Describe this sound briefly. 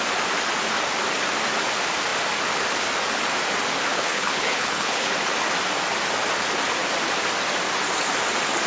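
Mountain stream water rushing down a narrow rock chute and over small cascades, a steady rush of white water.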